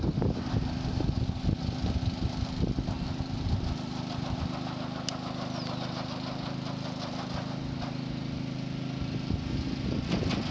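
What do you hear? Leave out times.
A small engine running at a steady pitch.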